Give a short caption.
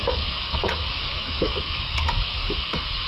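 Irregular light clicks and taps, a few of them sharper, of plastic and metal intake pipe parts being unclipped and lifted off an Audi 3.0 TDI V6 diesel engine by hand, over a steady faint hiss.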